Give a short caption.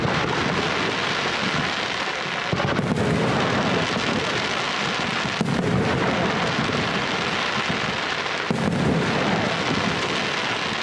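Aerial firework shells bursting in a professional display.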